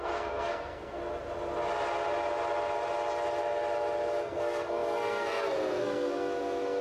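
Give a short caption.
Amtrak P42DC diesel locomotive's air horn sounding a chord.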